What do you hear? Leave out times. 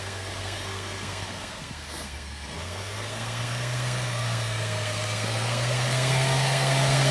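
UAZ Patriot SUV's engine pulling under load as the vehicle rocks and pushes through deep snow.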